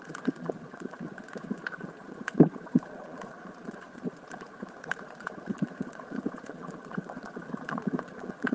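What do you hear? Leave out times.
Underwater sound of small rocks rolling and knocking together on the sea floor as the current and tide move them: a faint, irregular patter of clicks and knocks.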